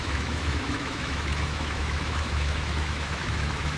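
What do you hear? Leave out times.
River water flowing steadily.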